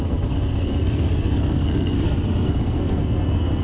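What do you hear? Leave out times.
Cruiser motorcycle engine running steadily while riding at a constant speed, with wind rushing over the handlebar-mounted camera's microphone.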